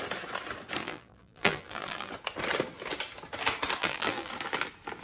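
A bag rustling with irregular light clicks and taps as small items are handled and packed back into it.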